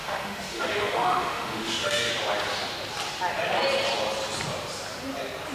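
Indistinct speech echoing in a large sports hall, quieter than the instructor's talk around it.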